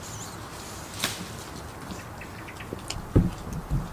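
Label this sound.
goat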